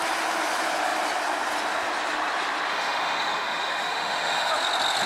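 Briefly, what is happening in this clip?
Road traffic driving past on a concrete road.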